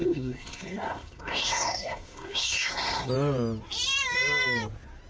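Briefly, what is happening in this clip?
Mother cat meowing over her newborn kittens: a string of drawn-out calls that rise and fall in pitch, some high and some lower, coming in about six bouts with short pauses between them.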